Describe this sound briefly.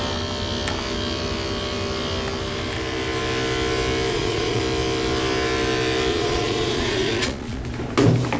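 Electric dog grooming clippers running with a steady hum and a few light clicks.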